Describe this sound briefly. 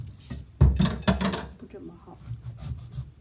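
Kitchen knife sawing through the tough skin of a whole pineapple on a wooden cutting board, cutting off its ends: a series of uneven rasping strokes.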